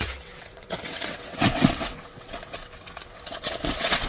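Small clear plastic baggie crinkling and rustling in short spells as it is handled and opened, with a couple of soft bumps about one and a half seconds in.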